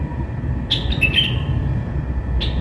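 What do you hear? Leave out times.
White-eared bulbul singing.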